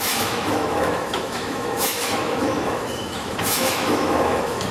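Wrought-iron ring twisting machine running, its motor-driven mandrel coiling an iron bar into rings. Steady mechanical running with a scraping rush of iron on steel recurring about every second and three-quarters.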